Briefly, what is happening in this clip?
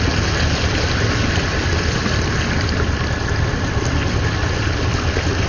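A small motorboat's engine running steadily while the boat is under way, a constant low drone with water and wind noise over it.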